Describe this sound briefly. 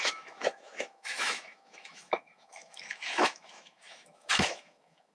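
Birch poles being handled and laid onto a snow-shelter frame.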